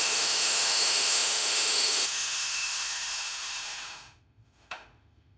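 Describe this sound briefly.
DeWalt circular saw cutting straight across a 6x6 wooden post.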